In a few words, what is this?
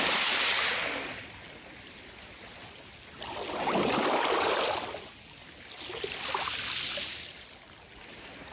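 waves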